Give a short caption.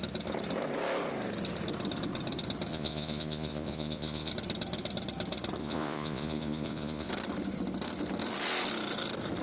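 Harley-Davidson V-twin motorcycle engine running steadily.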